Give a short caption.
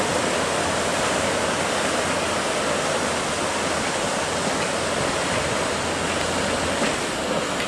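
Ocean swell and surf rushing and breaking steadily.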